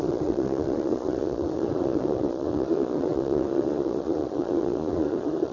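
Steady rushing wind noise on the microphone, with breaking surf mixed in.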